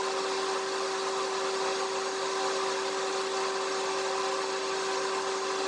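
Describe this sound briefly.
Steady low hum with one constant tone over a faint hiss: background room tone.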